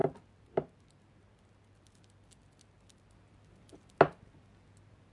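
Small handling sounds: a few short soft knocks, two close together right at the start and a louder one about three and a half seconds in, with faint light ticks between, over low room tone.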